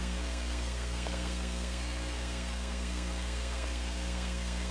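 Steady low electrical mains hum with a faint hiss, the background noise of an old film soundtrack; nothing else happens.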